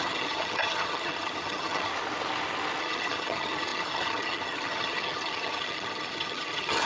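Masala gravy sizzling gently in a frying pan on low heat as fried chicken pieces are laid into it, with one sharp click about a second in.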